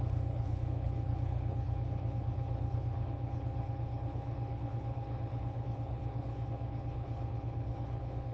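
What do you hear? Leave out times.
Solaris Urbino 18 IV articulated bus's DAF diesel engine and Voith Diwa 6 automatic gearbox pulling away and accelerating.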